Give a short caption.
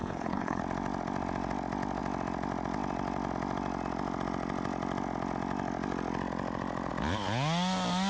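Top-handle chainsaw running at a low idle.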